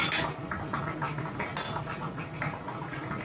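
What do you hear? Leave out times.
Metal spoon and fork clinking and scraping against a ceramic bowl while eating, as scattered sharp clinks.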